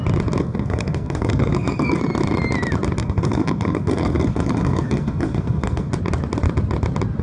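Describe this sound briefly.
Aerial fireworks shells bursting in quick succession.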